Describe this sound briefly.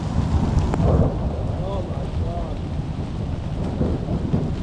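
Heavy rain pouring steadily in a thunderstorm, with a low rumble of thunder underneath.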